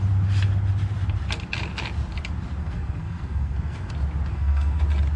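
Scattered light clicks and rattles of a fuel hose being fitted onto a replacement carburetor, over a steady low rumble.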